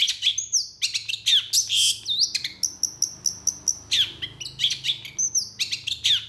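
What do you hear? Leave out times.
Long-tailed shrike (cendet) singing continuously, a fast, varied run of sharp chirps, trills and short whistles.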